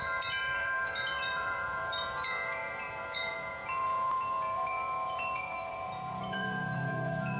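Metal tube wind chimes ringing, struck at irregular moments, with each note hanging on and overlapping the next. A low steady tone comes in near the end.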